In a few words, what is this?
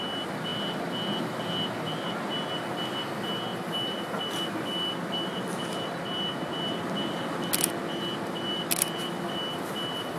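truck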